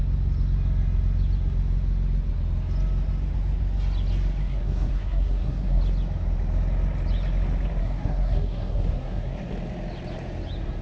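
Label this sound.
vehicle engine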